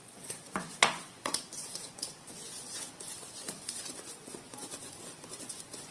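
Plastic dough scraper cutting through pizza dough and knocking on the countertop: three sharp taps about half a second in. Then faint soft pats and rubbing as the dough is rounded into a ball by hand.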